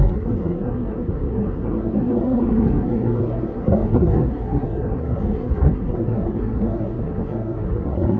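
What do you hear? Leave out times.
Hyundai Veloster N's turbocharged 2.0-litre four-cylinder engine and exhaust running at high revs, heard from inside the cabin over road rumble.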